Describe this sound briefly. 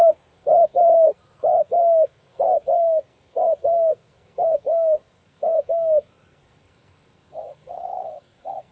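Spotted doves cooing in short repeated phrases, one after another.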